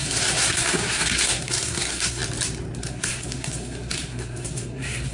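A plastic snack bag crinkling and crackling continuously as it is handled.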